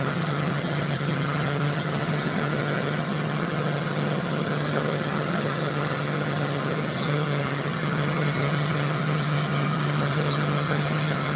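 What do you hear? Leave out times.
Diesel railcar heard from inside the passenger cabin while under way: a steady low engine drone with the running noise of the train.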